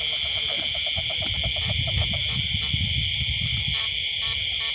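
Night-time rice-paddy chorus: insects trill steadily and high, and a frog calls in a rapid series of short pulses, about six a second, that stops about halfway through. Low rustling noise from movement in wet grass runs underneath, strongest around the middle.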